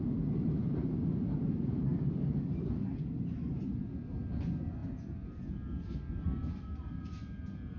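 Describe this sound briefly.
Interior running noise of a Korail Line 3 electric multiple unit at speed: a steady low rumble of wheels and running gear on the track.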